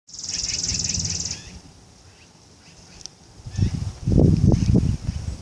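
Thunder rumbling overhead in uneven low surges through the second half. Near the start there is a high, fast trill about a second long.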